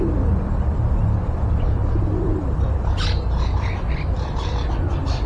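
Wild birds calling: a quick run of short, high chirps from a bird in the second half, with a few faint, low coos earlier, over a steady low rumble.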